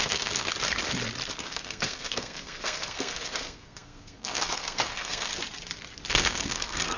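Thin clear plastic bag crinkling and rustling as bagged plastic model-kit sprues are handled. There is a brief lull a little past halfway.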